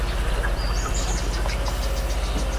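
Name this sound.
ambience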